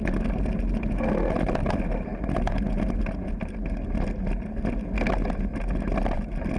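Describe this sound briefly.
Mountain bike riding a gravel forest trail, heard through a camera carried on the bike or rider: a steady rumble of tyres on gravel and air rushing past the microphone, with scattered sharp clicks and rattles.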